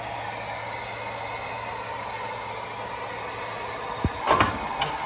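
Steady workshop background noise, then a low thud and a short cluster of clicks and knocks about four and a half seconds in, a few lighter ticks, and one more sharp knock near the end.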